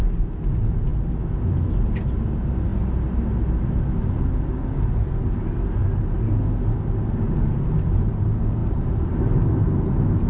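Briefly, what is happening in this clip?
Steady low rumble of a car driving at road speed: engine and tyre noise on the road surface.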